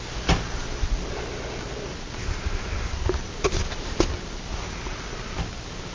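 A few sharp clicks and knocks, one about half a second in and two close together near the middle, over a steady hiss and low hum.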